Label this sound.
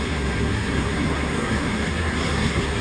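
ATV engine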